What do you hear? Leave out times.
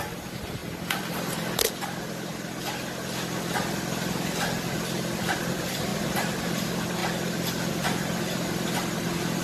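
A steady low mechanical hum with scattered clicks and knocks.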